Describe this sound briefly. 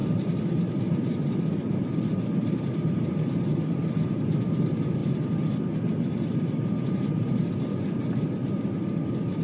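Airliner cabin noise on the landing approach: a steady engine rumble and rush of air with a thin, steady whine above it.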